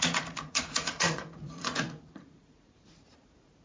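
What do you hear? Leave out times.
Marantz 5025 cassette deck being loaded by hand.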